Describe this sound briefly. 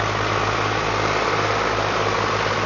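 Tractor diesel engines, a Farmtrac 60 towing a Swaraj 744 FE hauling a loaded trolley, running steadily under load.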